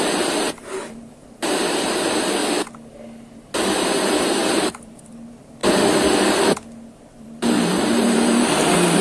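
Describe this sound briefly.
FM radio tuner stepping through the band, giving bursts of static hiss on weak or empty channels, each broken off by a short silence as it retunes.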